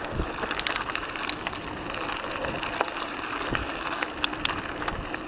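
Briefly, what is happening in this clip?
Mountain bike rolling along a gravel trail.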